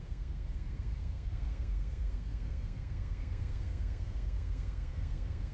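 Steady low rumble of a car ferry's engines, heard inside the passenger lounge as the ship gets under way.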